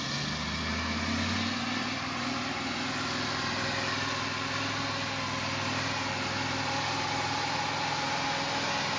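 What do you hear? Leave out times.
Diesel engine of a log-laden logging truck running hard at steady high revs as it labours up a wet, muddy road where it struggles for grip.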